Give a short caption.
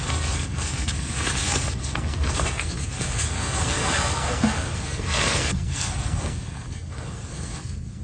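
Nylon stuff sacks and down-filled gear rustling and crinkling as they are handled and packed, in irregular short scrapes and swishes. A steady low rumble runs underneath.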